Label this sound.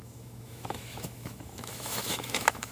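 handling noise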